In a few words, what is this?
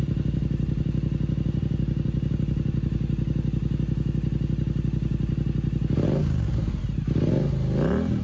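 motorcycle engine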